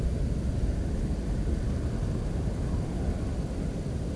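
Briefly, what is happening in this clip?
Steady low rumble of wind buffeting the camera's microphone.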